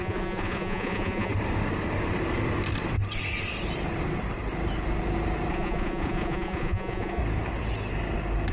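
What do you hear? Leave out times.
Racing go-kart running at speed around the track.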